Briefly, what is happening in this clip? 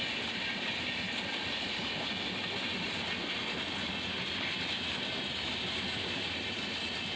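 Mysore–Tuticorin Express coaches rolling past on the rails.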